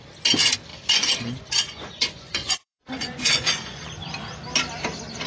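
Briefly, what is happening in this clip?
Metal hand tools clicking and clanking as a spanner works the fittings of a tractor's hydraulic spool valve block.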